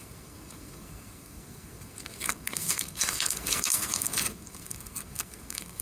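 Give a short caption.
Crinkly, crackling handling sounds of slime and a plastic piping bag of clay: a short burst of crackling, a few soft thumps.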